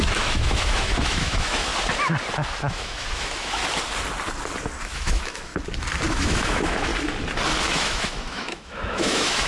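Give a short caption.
Electric scooter ridden over dry fallen leaves and frozen, bumpy forest ground: wind rushing on the microphone, leaves rustling under the tyres, and the scooter rattling.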